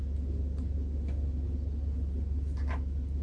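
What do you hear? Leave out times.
Small clicks and rustles of hands twisting bare wire ends together and handling a small Bluetooth module circuit board, scattered over a steady low hum.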